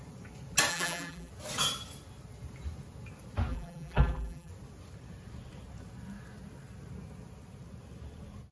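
Two sharp clanks about a second apart, then two dull thumps around four seconds in, over a steady low background.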